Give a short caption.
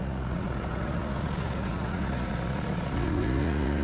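Snowmobile engine running under way.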